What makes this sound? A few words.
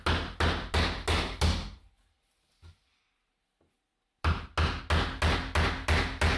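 hammer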